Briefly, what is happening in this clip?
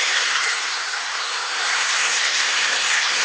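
Corded electric sander running steadily with a whine, its round pad rubbing the painted surface of a wooden door.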